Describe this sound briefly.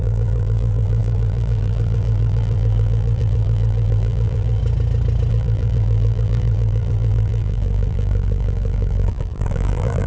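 A 1950 Ferguson TED20 tractor's four-cylinder engine, running on petrol, ticking over steadily.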